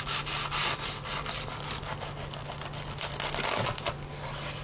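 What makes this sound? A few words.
knife cutting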